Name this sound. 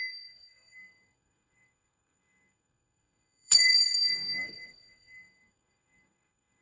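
bell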